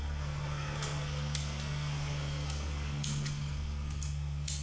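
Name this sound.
hydraulic cylinder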